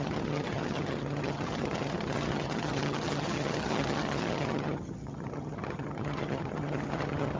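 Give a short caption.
Wind buffeting the microphone aboard a motorboat underway, with the rush of the boat's motor and water beneath it.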